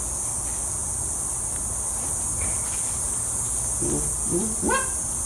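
A steady, high-pitched chorus of insects at dusk, with a low rumble beneath it. Near the end a brief rising vocal sound from a person cuts in.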